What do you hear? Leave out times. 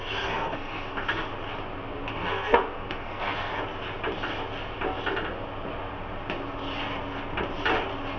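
Steel spatula scraping and stirring thick, sweetened reduced milk (kheer) in an aluminium kadai, in repeated irregular strokes against the bottom and sides of the pan.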